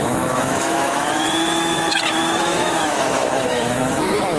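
Motorcycle engine running at low road speed, its pitch drifting slowly, with a quick drop and rise in pitch near the end.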